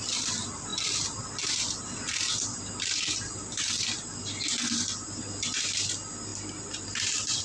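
Kitchen knife slicing a red onion held in the hand, about nine short crisp cutting strokes, roughly one every three-quarters of a second.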